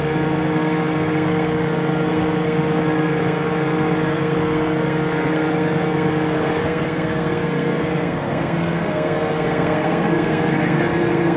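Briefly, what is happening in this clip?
Mobile crane's diesel engine running at a steady speed, a continuous even engine note.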